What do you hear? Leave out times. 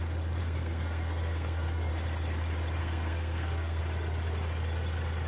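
Truck-mounted borewell drilling rig running steadily with a constant low engine drone, with water and rock cuttings rushing and splashing out of the borehole.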